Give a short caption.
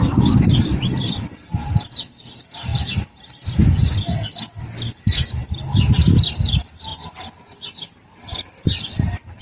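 Small birds chirping, many short high calls throughout, with a low rumble now and then.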